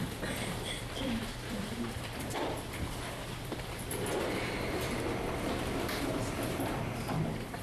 Filozofická fakulta, Univerzita Karlova v Praze, nám. J. Palacha, Praha-Staré Město, Czechia - Jan Palach University Library
Knihovna Jana Palacha, Červená knihovna. Library noise, people studying, chatting, walking by, keyboard clicking.
Recorded with Zoom H2n, 2 channel stereo mode, HIGH GAIN.